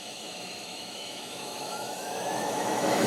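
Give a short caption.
Homemade small turbojet engine.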